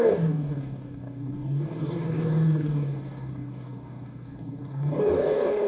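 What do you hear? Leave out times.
Elephant roaring.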